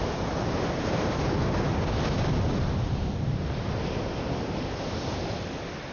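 Sea and wind noise: a steady rush of water and wind that swells about one and a half to two and a half seconds in, then eases.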